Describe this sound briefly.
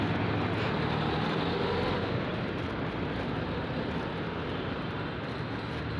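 Steady street traffic noise: vehicle engines running and passing along a city road.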